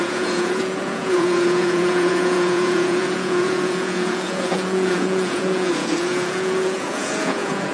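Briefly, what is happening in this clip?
Case 580 Super R backhoe loader's diesel engine and hydraulics running under load while the backhoe digs. There is a steady whine that briefly dips in pitch now and then, with a few sharp knocks.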